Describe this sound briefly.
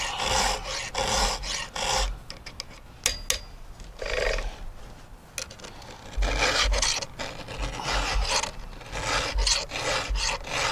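Chainsaw file rasping across the cutters of a 3/8-pitch chain on a Stihl MS661's bar, in quick repeated strokes with a couple of short pauses. Two or three sharp clicks stand out.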